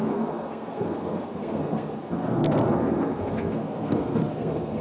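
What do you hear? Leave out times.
Thunder: a sudden crack.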